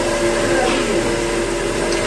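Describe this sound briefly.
Chicken pieces deep-frying in a karahi of hot oil, a steady bubbling hiss, with a steady low hum under it.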